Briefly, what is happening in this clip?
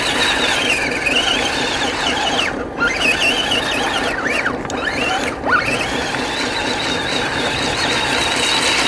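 Electric motor and gears of a radio-controlled dump truck (a converted vintage metal Tonka) whining as it drives through mud, the high pitch rising and falling over and over with the throttle.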